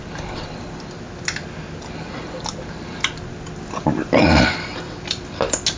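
Close-up mouth sounds of eating rotisserie chicken: scattered small wet clicks and smacks of chewing and licking fingers, with one louder, longer mouth noise about four seconds in.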